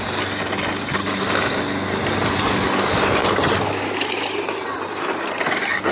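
Small brushed electric motors and plastic gears of two toy-grade RC cars whirring as they drive on concrete, running on 9.6-volt packs instead of their stock 7.2 volts. The sound swells as one car passes close, about three and a half seconds in.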